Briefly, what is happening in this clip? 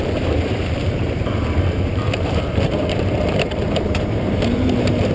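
Honda GoldWing GL1500 flat-six motorcycle engine running at low speed on a gravel track, with the tyres rolling over loose gravel and wind buffeting the helmet-mounted microphone.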